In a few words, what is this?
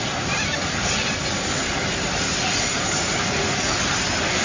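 train whistle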